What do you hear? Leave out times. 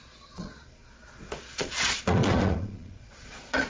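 Kitchen handling noises.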